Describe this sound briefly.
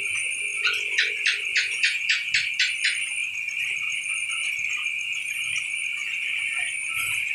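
Night insects, crickets, chirping in a steady high-pitched chorus.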